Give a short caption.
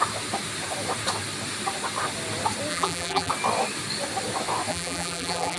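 Domestic chickens clucking as they forage, with short, scattered clucks over a steady background hiss.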